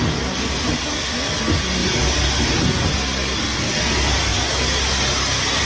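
Dyson cordless stick vacuum running steadily: a continuous hiss of suction over a low hum.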